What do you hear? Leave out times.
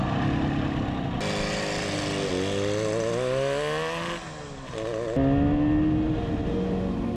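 1972 Yamaha DS7's two-stroke parallel-twin engine running under way, revving up and easing off as it pulls through the gears, its pitch climbing several times. The engine has just been revived after years of sitting, and its clutch plates have just broken free.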